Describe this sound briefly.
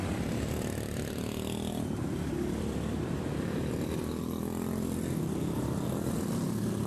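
Several quarter midget race cars with single-cylinder Briggs & Stratton Animal engines running flat out around a dirt oval. Their pitch rises and falls continuously as the cars pass.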